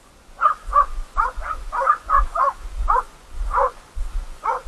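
Crows cawing: a quick series of about a dozen short caws.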